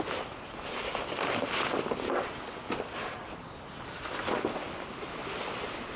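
A fabric boat cover being dragged back off an inflatable boat: cloth rustling and rubbing, broken by a few sharp knocks and clicks, the loudest about two seconds in.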